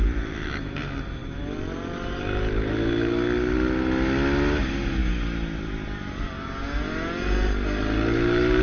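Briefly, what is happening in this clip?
Bucci F6 pit bike's engine heard from onboard, revving hard and easing off again and again as it accelerates down the straights and slows for the corners. Wind rumbles on the microphone underneath.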